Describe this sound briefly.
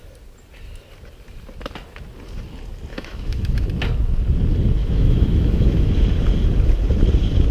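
Wind buffeting the action camera's microphone as a mountain bike picks up speed down a dirt-jump line.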